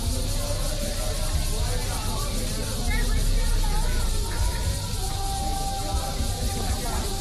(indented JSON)
{
  "title": "Bali, New Taipei City - Hot summer",
  "date": "2012-07-01 18:08:00",
  "latitude": "25.16",
  "longitude": "121.43",
  "altitude": "6",
  "timezone": "Asia/Taipei"
}